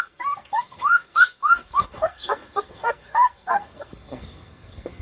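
Puppies whimpering in a rapid series of short, high-pitched cries, about three a second, that die away about four seconds in.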